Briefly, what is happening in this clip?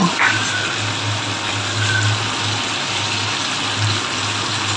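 Mutton curry with onions, tomatoes and yogurt sizzling steadily in a stainless steel pot on a gas burner, with a low steady hum underneath.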